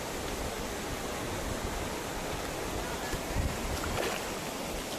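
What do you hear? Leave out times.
River water flowing with a steady rush.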